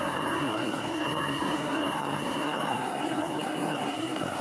SBG, Roc Llarg - noche
Ambiente nocturno en el mirador de Roc Llarg, a unos 900m de altitud, con una de las vistas mas amplias de la plana de Vic.
Gurb, Spain